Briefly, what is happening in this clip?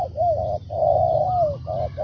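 Spotted doves cooing, their repeated coo phrases following one another with hardly a break.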